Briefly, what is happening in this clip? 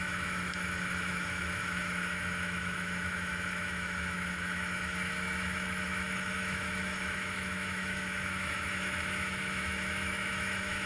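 Ski-Doo touring snowmobile's engine running at a steady cruising speed, its pitch holding level.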